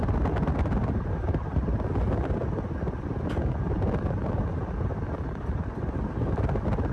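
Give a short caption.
Hampton Bay Cameron II Plus ceiling fan with a 188mm spinner motor running at speed, heard from close under the motor: a loud, steady rush of air from the spinning blades buffeting the microphone, with a faint motor hum.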